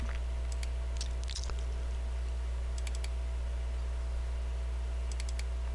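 Computer mouse clicking several times, single clicks and a few quick runs of clicks, over a steady low electrical hum.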